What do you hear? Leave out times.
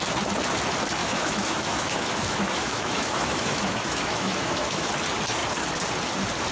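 Heavy rain falling steadily on a garden, paving and umbrella: a dense hiss of rain with many small drop hits.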